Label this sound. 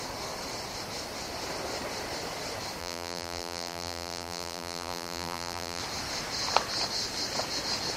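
insects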